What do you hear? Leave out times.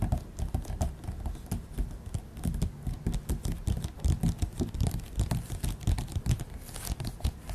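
Fingertips and fingernails tapping and scratching on a wood-grain tabletop: many quick, irregular light taps and scrapes, close to the microphone.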